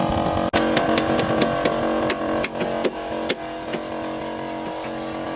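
A steady machine hum, the even drone of a running engine or motor, with sharp metal knocks and clanks over it at irregular intervals, most of them in the first few seconds. The sound drops out for an instant just under a second in.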